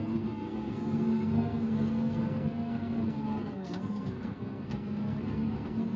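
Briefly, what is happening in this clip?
Wheel loader's diesel engine running, heard inside the cab as the machine drives.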